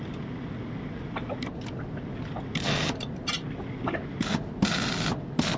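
Small metal clinks and scrapes of a homemade alignment tool and square being fitted against a truck's wheel hub, over a steady low shop hum. A few short hissy bursts come between about two and a half and five and a half seconds in.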